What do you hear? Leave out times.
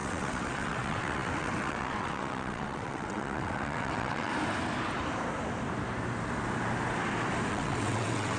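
Busy highway traffic.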